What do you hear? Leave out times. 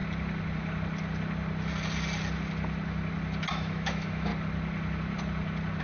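Diesel engine of a tracked spider lift running steadily.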